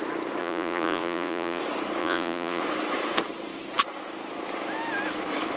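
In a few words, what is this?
ambience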